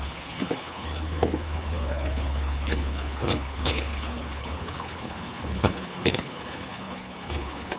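A person eating rice with his fingers: short, sharp smacks and taps several times over a low rumble that comes and goes.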